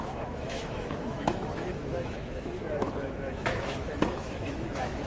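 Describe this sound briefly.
Tennis balls being hit with rackets and bouncing on a hard court during a practice rally: sharp pops at irregular intervals.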